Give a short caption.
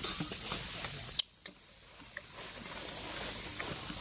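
Steady high-pitched drone of insects in the forest.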